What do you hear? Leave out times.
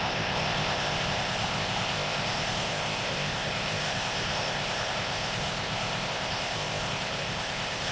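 Boeing 737-700's CFM56-7B jet engines idling on the ground before takeoff, a steady hum under an even rush of air.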